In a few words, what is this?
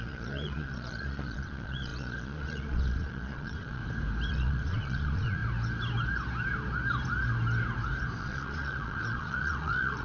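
siren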